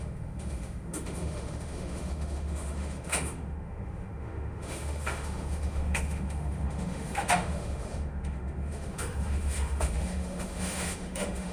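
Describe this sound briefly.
1989 SamLZ passenger lift with a 4AN-160 hoist motor, running as the car travels: a steady low hum, with scattered clicks and knocks from the car and shaft.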